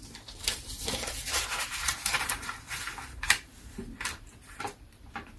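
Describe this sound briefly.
Sheet of origami paper being folded and creased by hand.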